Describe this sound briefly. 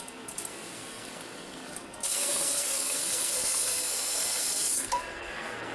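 Kitchen work: steel utensils and pots knocking and clinking.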